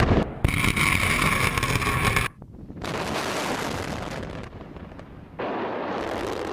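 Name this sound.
explosion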